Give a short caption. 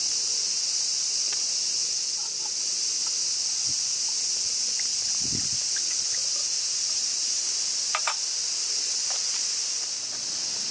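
A steady, high-pitched chorus of summer insects, with a few faint clicks scattered through it.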